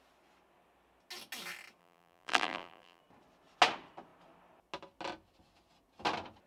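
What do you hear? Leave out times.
Thin perforated plywood plates and a steel-tube bed frame being handled and set in place.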